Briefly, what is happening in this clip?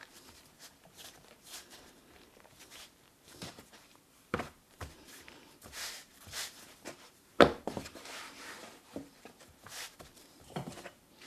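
Hands rubbing, pressing and patting a floured roll of dough on a wooden board.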